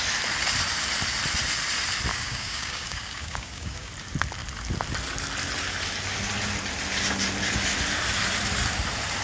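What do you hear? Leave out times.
Thunderstorm wind gusting and heavy rain falling, with the wind buffeting the microphone.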